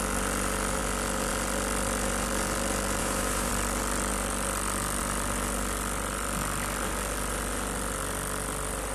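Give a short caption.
Small wooden motorboat's engine running steadily while under way: a continuous even drone, over a steady hiss of water and wind.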